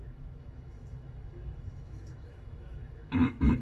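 A man clearing his throat in three short loud bursts near the end, after a few seconds of quiet room tone.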